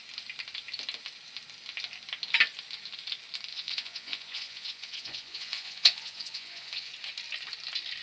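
Whole garam masala spices, bay leaf and bark pieces, sizzling and crackling in hot oil in a kadai as they are stirred, with a few sharper clicks, the loudest about five and a half seconds in.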